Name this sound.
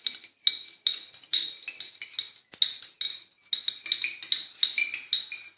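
glass rod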